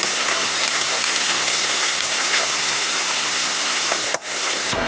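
Steady hiss of heavy rain falling on the boat, dotted with small ticks of individual drops. A sharp click with a brief drop in the sound comes a little over four seconds in.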